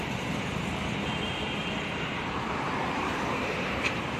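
Steady road traffic noise on a busy road, passing cars and motorbikes, with a short sharp click about four seconds in.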